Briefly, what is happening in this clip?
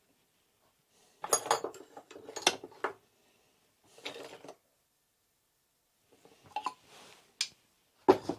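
Hands handling and fitting small parts on a Stihl 036 chainsaw during an oil pump install: scattered light clicks and scrapes of metal and plastic.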